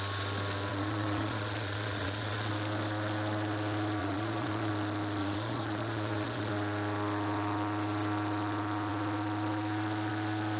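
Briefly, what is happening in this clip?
Electric motor and propeller of a Multiplex Fun Cub RC plane running at steady throttle in flight.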